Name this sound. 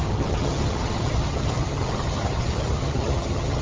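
motor noise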